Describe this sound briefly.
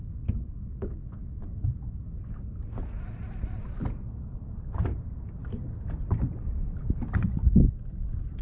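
Small waves slapping and lapping against a boat's hull in irregular knocks over a steady low wind rumble.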